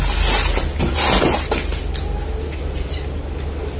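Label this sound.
paper rustling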